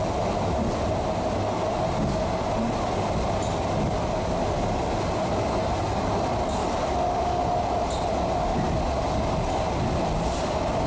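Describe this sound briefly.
ED4MK electric multiple unit running along the line, heard from inside the carriage: a steady rumble of wheels on rail with a continuous mid-pitched hum, and occasional light clicks.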